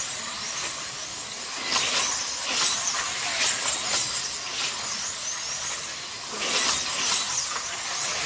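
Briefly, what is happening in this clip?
Several electric slot car trucks racing round a multi-lane track: their small motors and gears whine, the pitch rising and falling over and over as the cars speed up and slow for the curves, with frequent short clicks and rattles from the cars on the track.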